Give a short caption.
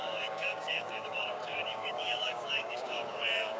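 Racing outboard motors on tunnel-hull race boats running at full throttle as the boats pass.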